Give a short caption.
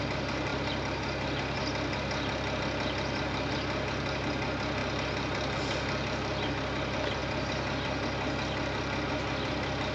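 A tipper truck's diesel engine idling in one steady, unbroken drone with an even hum.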